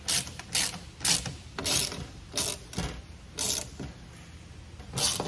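Hand socket ratchet clicking in short back-and-forth strokes as an acorn nut is tightened onto a bolt, a burst of clicks about every half second with a pause midway.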